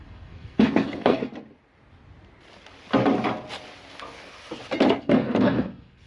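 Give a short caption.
Plastic sheeting and bubble wrap being pulled and crumpled around packed machine parts, in about five loud rustling bursts with knocks against the plywood crate.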